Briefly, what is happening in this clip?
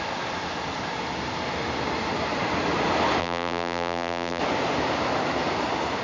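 A high-speed container freight train passes through without stopping.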